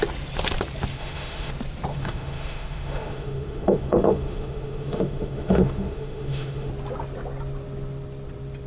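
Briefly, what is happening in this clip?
A few knocks and thumps of gear being handled against a wooden boat's hull and deck.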